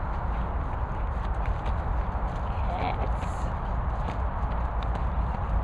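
A Staffordshire bull terrier's paws thudding and scuffing on grass as it spins in circles, heard as scattered soft knocks over a steady low rumble.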